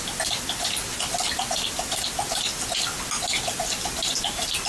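Old English Sheepdog lapping liquid from a stainless steel bowl: a steady run of wet laps, about four or five a second.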